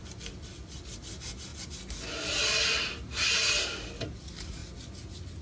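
A paper strip, used as a feeler gauge, rubbing as it is drawn through the narrow gap between a 3D printer's gantry and frame. There are two short swishes about two and a half and three and a half seconds in, with light handling ticks around them. It is a check of the gantry-to-frame clearance while the gantry is being aligned.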